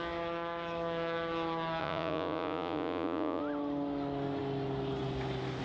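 Extra 330SC aerobatic plane's engine and propeller droning through a steep dive and pull-out, the pitch sliding gradually lower throughout.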